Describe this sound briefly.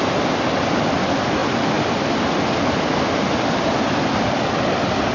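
Wide waterfall running over a broad rock ledge at fairly low flow.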